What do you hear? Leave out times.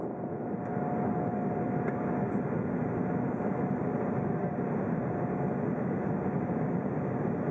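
Cabin noise inside an Embraer E190 airliner descending towards landing: the steady rush of air and drone of its twin GE CF34-10E turbofan engines.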